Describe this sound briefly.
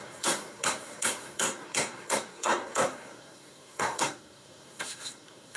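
Bench vise being adjusted.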